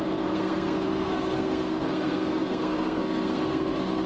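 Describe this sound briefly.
Swaraj 969 tractor driving a four-row silage cutter through maize, the engine and the spinning cutter making a steady mechanical hum at constant revs.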